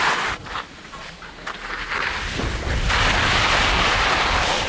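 Skis scraping and sliding over hard, patchy snow on a steep mogul slope, the hiss coming and going in surges with the turns, with wind buffeting the microphone through the middle.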